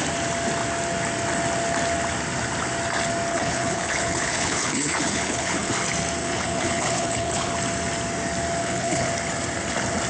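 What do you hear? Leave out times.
Pool water splashing and sloshing as a person swims through it, in an uneven wash with small irregular splashes, over a faint steady hum.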